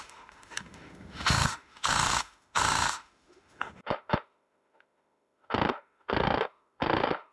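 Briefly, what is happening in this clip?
Electric airsoft gun firing close by.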